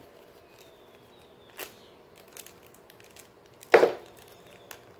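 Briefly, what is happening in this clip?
Scattered clicks and knocks of hand tools and hardware being handled against a plastic kayak hull.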